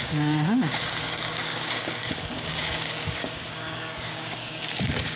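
Plastic packaging crinkling and rustling as a boxed item is handled, with a short hummed voice sound rising in pitch about half a second in and a sharp click near the middle.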